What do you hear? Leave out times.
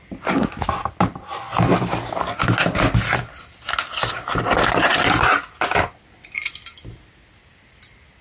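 Hot Wheels cardboard blister card and its plastic bubble being torn open by hand, in irregular bursts of ripping and crinkling.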